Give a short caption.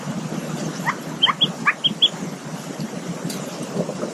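Newly hatched mallard ducklings peeping from under the brooding hen: scattered short, high, downward-sliding peeps.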